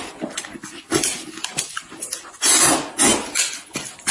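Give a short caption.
Two people slurping and chewing noodles, in quick irregular bursts and clusters of loud slurps.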